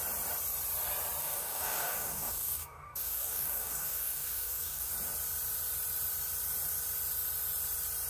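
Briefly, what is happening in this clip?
Gravity-feed airbrush spraying white paint, a steady hiss of air with a steady hum underneath.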